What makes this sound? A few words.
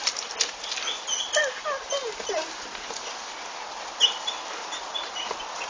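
dog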